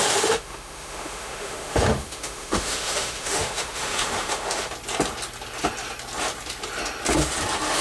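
Cardboard and balsa-wood kit parts handled inside a large cardboard box: scattered rustles, scrapes and light knocks, with duller thumps about two seconds in and near the end.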